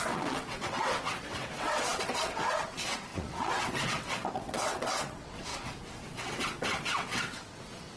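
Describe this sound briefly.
Palette knife scraping and dabbing oil paint onto a stretched canvas in many short, irregular strokes.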